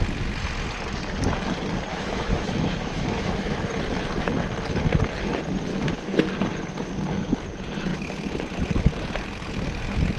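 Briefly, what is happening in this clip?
Mountain bike being ridden on a dirt trail: a steady rumble of tyres and wind on the microphone, with frequent irregular knocks and rattles from the bike over bumps.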